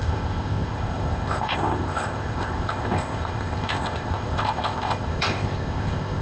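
Steel floor jack clinking and knocking as it is rolled and lined up under a jack point: scattered light clicks, with a sharper, louder click about five and a half seconds in, over a steady low background hum.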